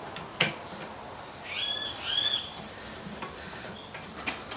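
A single sharp metal click from steel blacksmith tongs being worked in a bench vise about half a second in, followed by two short high chirps around the two-second mark and a couple of faint light ticks near the end.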